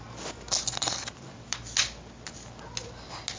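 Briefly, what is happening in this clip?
A handful of short, sharp clicks and taps of Beyblade parts, a metal wheel and a plastic clear wheel, being handled on a wooden table.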